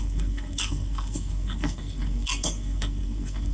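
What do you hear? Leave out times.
Close-miked chewing and wet mouth sounds of someone eating soft cake with a fork, with a few sharp clicks scattered through, over a low steady hum.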